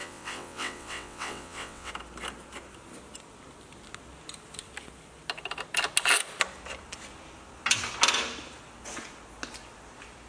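Metal clicks and taps of a long hand driver working the bolts of a motorcycle landing-gear bracket as it is fastened, with louder bursts of metallic clatter about six and eight seconds in.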